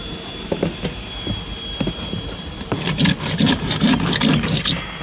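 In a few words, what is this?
saw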